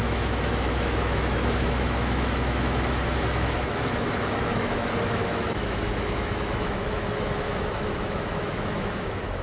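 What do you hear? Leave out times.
Ashok Leyland diesel bus engine running at speed with road and tyre noise, heard from inside the bus.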